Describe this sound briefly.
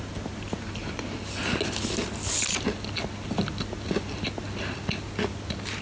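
A sticky, chewy baked brownie edge being pulled apart by hand close to the microphone.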